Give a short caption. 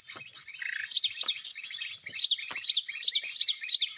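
Sogon bird calls in rapid, unbroken chirps: the recorded lure call played from an MP3 player to draw spiderhunters down to a sticky rod.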